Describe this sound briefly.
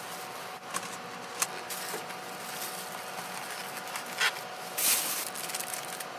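Plastic food-packaging handling: cling film rustling and crinkling around a sandwich, and a clear plastic clamshell container clicking and crackling as the sandwich halves are packed into it. Scattered sharp clicks and rustles.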